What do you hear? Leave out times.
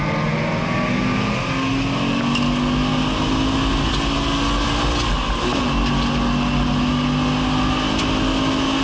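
A Subaru BRZ's stock, naturally aspirated 2.0-litre flat-four engine at racing pace, heard from inside the cabin under hard acceleration. Its pitch climbs slowly, with a few sudden drops, over steady road and wind noise.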